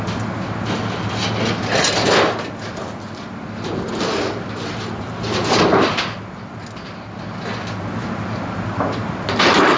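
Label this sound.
sheet metal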